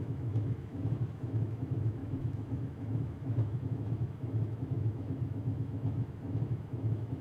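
Loud, steady low rumble with no clear pitch from the performance's collage soundtrack, with a couple of faint clicks near the end.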